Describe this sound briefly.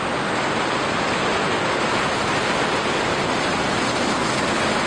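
Mediterranean surf washing onto a sandy shore.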